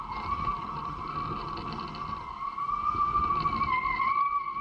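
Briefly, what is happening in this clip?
Hydrofoil whistle, the high singing tone of a kitefoil board's foil cutting through the water, wavering up and down in pitch throughout, over wind buffeting on the microphone.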